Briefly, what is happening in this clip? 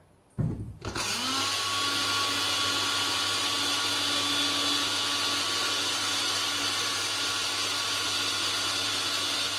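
Countertop blender blending carrots and mango with a little water.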